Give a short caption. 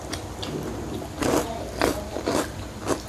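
Close-miked eating: people biting and chewing crunchy food, a run of sharp, irregular crunches with softer mouth and chewing sounds between.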